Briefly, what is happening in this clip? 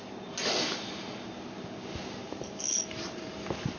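Irregular clicks and light clinks of small hard objects being handled.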